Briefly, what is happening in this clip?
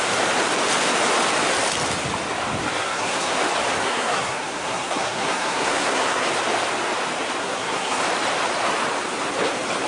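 Small waves washing steadily against the shore, with a little wind.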